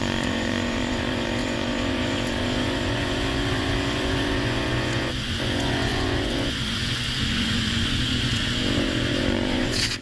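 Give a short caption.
Racing quad bike's engine running hard, its pitch climbing and dropping back again and again as it shifts gears.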